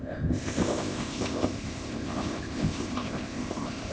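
Kitchen tap turned on about half a second in, water running steadily and splashing over hands being rinsed.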